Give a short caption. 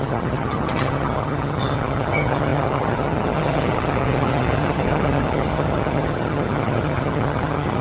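Steady low rumble of city traffic on the street and the elevated expressway overhead.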